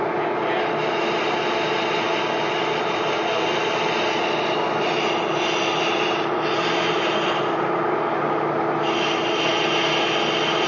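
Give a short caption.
Metal lathe running while a cutting tool turns a taper on the head of a cast-iron piston.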